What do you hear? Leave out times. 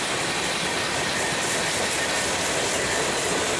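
Freight train of empty coal hopper cars rolling past, with the steady rumble and clatter of steel wheels on the rails.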